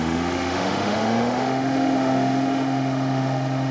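IFA W50 off-road truck's engine pulling steadily under load as the truck wades through deep muddy water. Its pitch rises a little over the first second or so, then holds.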